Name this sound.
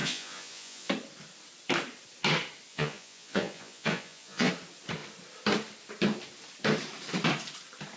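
footsteps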